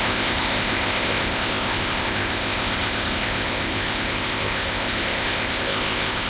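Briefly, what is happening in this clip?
Large bandsaw mill running steadily, its band blade sawing through a big hardwood log, over a constant machine hum.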